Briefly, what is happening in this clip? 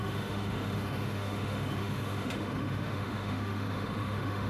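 Tram running along its track: a steady hum with a constant tone over it, and a few short knocks along the way.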